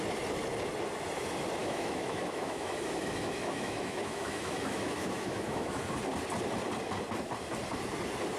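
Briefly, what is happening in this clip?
Diesel-hauled Indian Railways passenger train passing close by on the next track.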